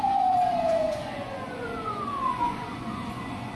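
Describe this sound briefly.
Fire-engine-style wailing siren.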